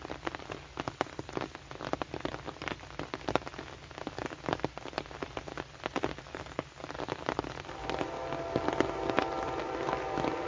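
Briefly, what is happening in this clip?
Rain falling, with drops tapping in quick, irregular ticks close to the microphone.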